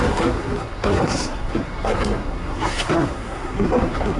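Small waves slapping and sloshing against the hull of an aluminum fishing boat, about once a second, with wind rumbling on the microphone.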